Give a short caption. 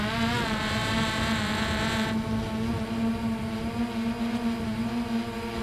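Quadcopter drone's motors and propellers whining, heard through the drone's own microphone: a steady hum that wavers up and down in pitch as the drone manoeuvres, over a low rumble of wind.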